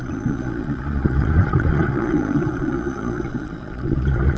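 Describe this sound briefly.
Scuba divers breathing through their regulators underwater.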